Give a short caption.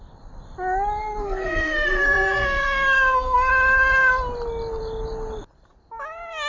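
Two cats yowling at each other in a territorial standoff: long, drawn-out, wavering yowls, the two voices overlapping at times, with short breaks between bouts.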